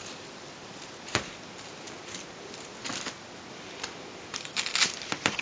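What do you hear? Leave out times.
Maine Coon kitten and cat scrabbling and pouncing on a cloth bedspread while batting at a teaser stick toy.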